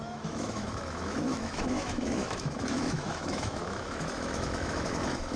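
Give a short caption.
GasGas enduro motorcycle engine revving in repeated short throttle bursts, its pitch rising and falling as the bike is worked over log obstacles.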